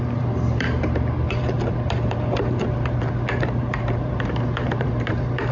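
Spoon clinking against the sides of a glass cup while stirring a drink: irregular sharp clinks, about one or two a second, the loudest about half a second in.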